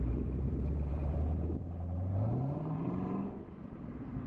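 Chevrolet Camaro ZL1's supercharged 6.2-litre V8 exhaust running steadily at low speed as the car pulls away, then rising in pitch as it accelerates about two and a half seconds in, and fading as it drives off.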